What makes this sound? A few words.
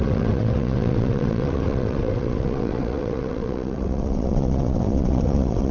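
metro train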